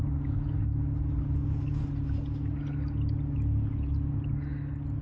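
Small boat's motor running steadily, a low, even hum with a constant pitch.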